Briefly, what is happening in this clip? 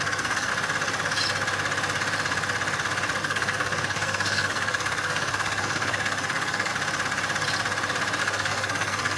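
A steady mechanical running noise, even and unchanging throughout.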